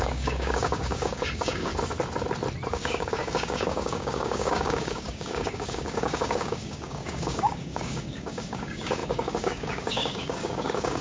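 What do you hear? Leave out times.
Ducks and geese feeding from a tray: a dense, rapid patter of bills pecking and dabbling at the feed, with a short call or two from the birds.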